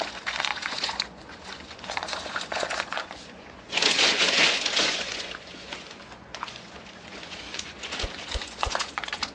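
Soil being scooped from a plastic bowl and filled by hand into the cells of a plastic seedling tray: a gritty rustling and crunching with small clicks, loudest in a rush about three and a half seconds in.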